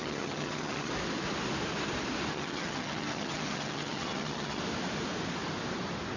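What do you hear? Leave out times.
Steady rush of the Tambre River's water pouring over a weir.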